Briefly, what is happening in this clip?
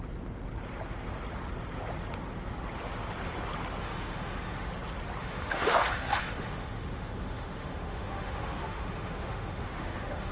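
Calm sea water lapping gently over a pebble shore, over a steady low rumble.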